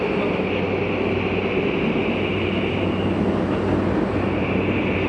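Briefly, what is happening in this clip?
Tokyu 5000 series electric train running through a subway tunnel, heard inside the car: a steady rumble of wheels on rail.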